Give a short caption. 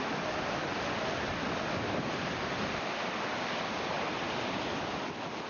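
Storm surf crashing over a seawall and washing across a flooded waterfront promenade, a dense, steady rush of water, with strong wind buffeting the microphone.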